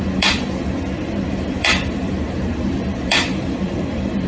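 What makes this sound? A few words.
metronome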